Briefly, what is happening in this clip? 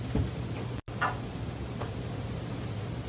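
Sharp clicks of golf balls being chipped: club-on-ball strikes and balls knocking into other balls.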